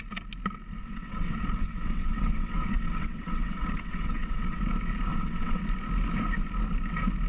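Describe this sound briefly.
A motor running steadily at an even speed, with wind rumbling on the microphone.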